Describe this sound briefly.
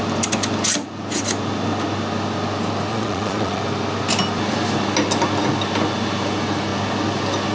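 Sharp metal clinks and knocks as an ER40 collet chuck and collet holding a threaded steel rod are handled and fitted onto a metal lathe's spindle nose, a few scattered clinks over a steady machine hum.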